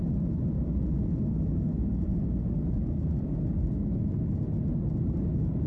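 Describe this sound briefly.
Boeing 737-800 heard from the passenger cabin during its takeoff roll and climb-out: its CFM56-7B turbofan engines at takeoff thrust, a loud, steady, deep rumbling noise that stays level throughout.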